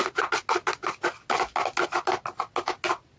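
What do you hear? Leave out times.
Small metal spoon scraping chopped sausage and rice out of a plastic container onto dough, in rapid scratchy strokes.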